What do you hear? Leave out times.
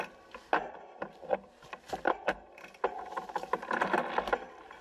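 Mountain bike ridden fast down a bumpy dirt singletrack: the bike rattling, with sharp knocks as it hits bumps.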